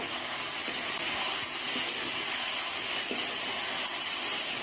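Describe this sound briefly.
Chicken curry sizzling steadily as it fries in a metal wok, with a few light scrapes of a metal spoon stirring it.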